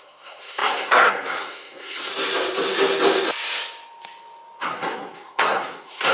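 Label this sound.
scissors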